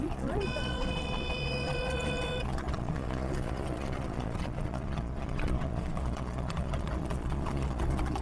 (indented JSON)
{
  "title": "Centre, Ottignies-Louvain-la-Neuve, Belgique - LLN station",
  "date": "2016-03-12 17:01:00",
  "description": "The students are going back home at the end of the week. There's a lot of suitcases.",
  "latitude": "50.67",
  "longitude": "4.62",
  "altitude": "117",
  "timezone": "Europe/Brussels"
}